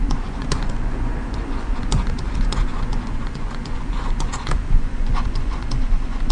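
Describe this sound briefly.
Stylus tapping and scratching on a tablet screen during handwriting: a run of light, irregular clicks over a low steady background hum.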